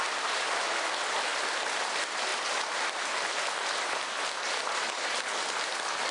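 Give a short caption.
Large audience applauding steadily, many hands clapping at once in a big round of welcome applause.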